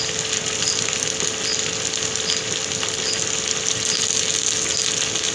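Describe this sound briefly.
Sabudana vada patties deep-frying in hot mustard oil in an iron kadhai on high flame: a steady sizzle full of small crackles and pops.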